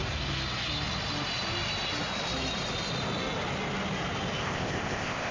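Wide-body twin-jet airliner's engines as it moves along the runway: a loud, steady rush of jet noise with a high whine that falls slowly in pitch from about half a second in.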